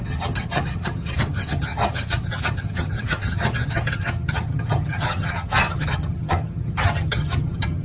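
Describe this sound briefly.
Grass Buster deck scraper scraping caked grass clippings off the underside of a riding mower deck around a blade spindle, in a long run of quick, irregular strokes.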